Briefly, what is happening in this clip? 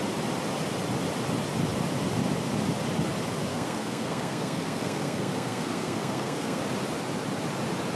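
Athabasca Falls: the Athabasca River pouring over the falls, a loud, steady rush of falling water.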